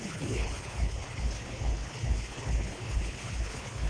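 Shallow surf washing over wet sand at the water's edge: a steady hiss of water, with a regular low thump about two to three times a second underneath.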